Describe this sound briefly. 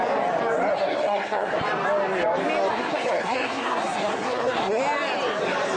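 Indistinct chatter of many guests talking at once in a large banquet room, a steady hubbub of overlapping conversation.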